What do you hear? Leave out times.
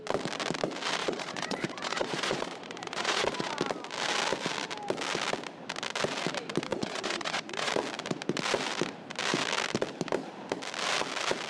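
Consumer aerial fireworks going off in quick succession: launches and shell bursts as sharp bangs, over dense crackling that runs on almost without a break.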